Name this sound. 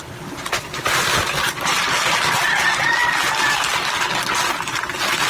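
plastic bag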